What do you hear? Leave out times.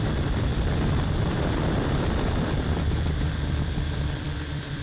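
Hexacopter's six electric motors and 11x5.5 propellers running loud and steady in flight, heard close up from the onboard camera. The pitch and level shift slightly as the throttle changes.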